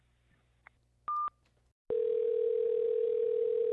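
Telephone line after a call is hung up: two faint clicks, a short high beep about a second in, then a steady dial tone from about one and a half seconds in.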